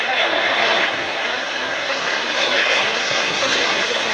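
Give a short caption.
Airbus A350 with Rolls-Royce Trent XWB engines on final approach with gear down, a steady rush of jet noise from the engines at approach power.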